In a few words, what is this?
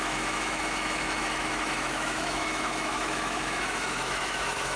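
car engine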